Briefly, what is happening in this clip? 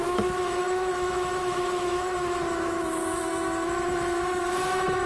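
Walkera Runner 250 quadcopter's four brushless motors and propellers whining steadily under throttle during a fast forward pass.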